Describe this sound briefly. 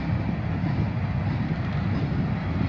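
Covered grain hopper cars of a freight train rolling past at a steady pace: a continuous low rumble of steel wheels on rail.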